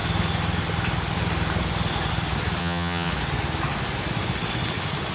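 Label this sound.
engine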